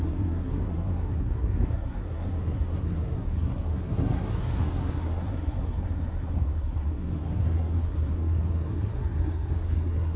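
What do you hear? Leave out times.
A steady low engine-like rumble with a noisy hiss over it, holding even throughout.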